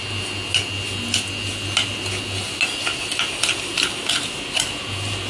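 Metal spoon stirring semolina and curd in a glass mixing bowl, clinking against the glass again and again at an uneven pace, over a faint low hum.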